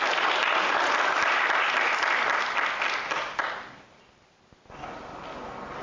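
Audience applauding, the clapping dying away about three and a half seconds in. After a brief lull, a steady background hum sets in.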